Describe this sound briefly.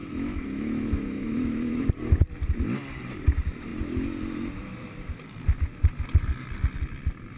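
KTM 450 SMR's single-cylinder four-stroke engine, heard from the rider's helmet, revving up in repeated rising sweeps under acceleration and dropping off between them.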